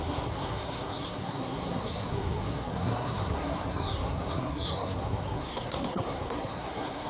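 Birds calling with short whistled chirps that rise and fall, several through the stretch, over a low outdoor hiss. A few sharp clicks or taps come together about six seconds in.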